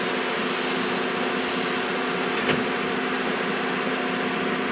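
Doosan 180W-V wheeled excavator's diesel engine running steadily while the boom lowers the bucket. A high hiss sits over it for the first half, then one short knock comes about two and a half seconds in.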